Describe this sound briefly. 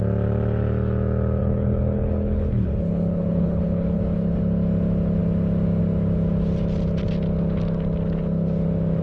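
Yamaha MT-07's parallel-twin engine through an aftermarket M4 exhaust while riding.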